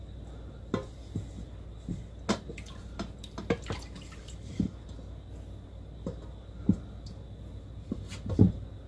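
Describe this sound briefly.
Buttermilk dripping and splashing into a stainless steel bowl as fresh butter is squeezed by hand in cheesecloth: a dozen or so scattered wet drips and plops.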